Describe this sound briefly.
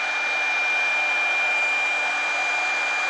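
Teknomotor air-cooled CNC router spindle running at its maximum 18,000 RPM.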